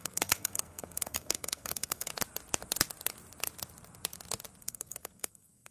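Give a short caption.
Burning wooden garden shed crackling and popping.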